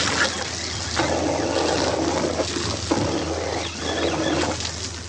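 Water sloshing and trickling over a low steady hum, swelling louder now and then.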